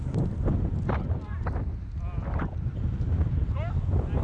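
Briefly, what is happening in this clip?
Wind on the microphone, a steady low rumble throughout.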